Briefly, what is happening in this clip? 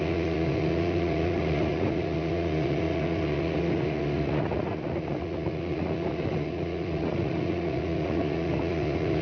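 A small boat's engine running steadily under way, a constant droning hum with a hiss of water and wind over it.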